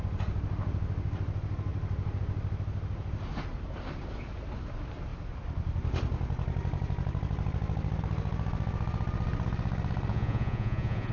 driving closely behind an old Polish Ursus tractor on a dirt road. The tractor was pulling a big trailer full of wood, chugging arduously towards its destination.
Machowino, Poland